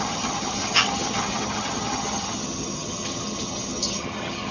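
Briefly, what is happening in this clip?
Kitchen tap running into a sink while dishes and cutlery clink against each other, as when washing up by hand.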